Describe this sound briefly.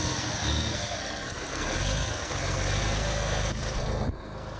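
International 1486 pulling tractor's diesel engine running loud as the tractor drives slowly.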